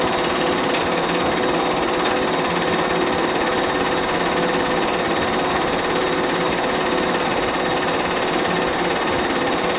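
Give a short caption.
Film projector running steadily: a constant mechanical whir with a few faint steady tones, the only sound on a silent game film transfer.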